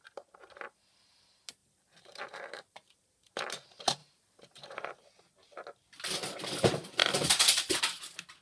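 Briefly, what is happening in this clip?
LEGO toy vehicles and bricks being handled and pushed about on a tabletop: scattered plastic clicks and rattles.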